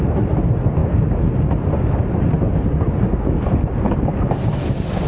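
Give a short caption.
Wind buffeting a microphone riding on a moving steam locomotive, over the steady low rumble of the running train.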